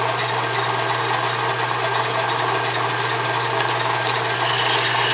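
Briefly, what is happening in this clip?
Wood lathe running with a steady motor hum while a small spinning wooden ornament piece is sanded and worked by hand, giving a scratchy hiss over the hum.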